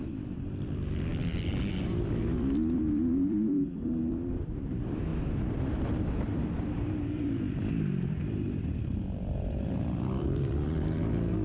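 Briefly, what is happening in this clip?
MX2 motocross bike engine revving hard and easing off over and over, its pitch climbing and dropping with the throttle and gear changes.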